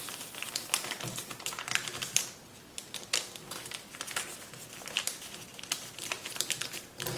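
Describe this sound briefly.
Kraft paper being folded and creased by hand.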